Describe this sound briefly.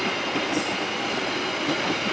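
Passenger carriages of a diesel-hauled KAI train rolling past close by, wheels clattering over the rail joints in an irregular clickety-clack.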